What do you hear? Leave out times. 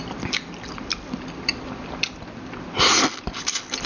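A person slurping instant noodles in broth off chopsticks, close to the microphone.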